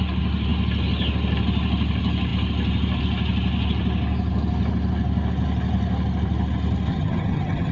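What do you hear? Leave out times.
Diesel engine of a New Holland 1545 tracked combine harvester running steadily under working load.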